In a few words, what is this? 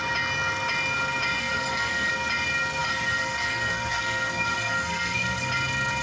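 crossing bell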